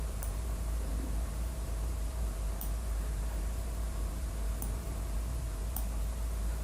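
Computer mouse clicks: five sharp, isolated clicks a second or two apart, over a steady low electrical hum.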